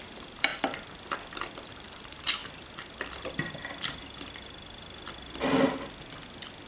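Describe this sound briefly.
Close-up eating sounds: a metal fork tapping and wet chewing of a potato dumpling with meat filling, made of scattered small clicks and squishes.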